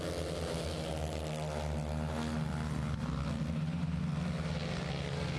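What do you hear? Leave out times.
Several 500cc single-cylinder speedway motorcycles racing together, their engines running loud and hard with the pitch rising and falling continuously.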